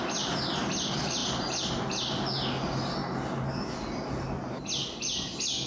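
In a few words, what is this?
bird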